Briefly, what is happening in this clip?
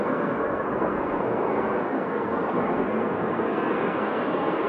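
Korean Air Boeing 787-9 Dreamliner on final approach with gear down, its two GEnx turbofan engines running at approach power as it passes low overhead. The jet noise brightens as the airliner comes over.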